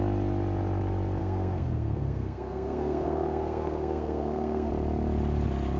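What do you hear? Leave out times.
Polaris RZR side-by-side engine running steadily under way.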